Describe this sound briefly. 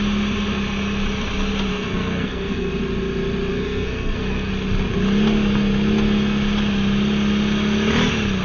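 ATV engine running under way on a dirt trail, its pitch rising and falling again and again as the throttle is opened and eased off.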